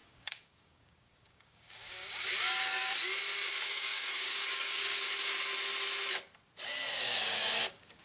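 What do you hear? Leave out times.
Cordless drill-driver run in short trigger bursts.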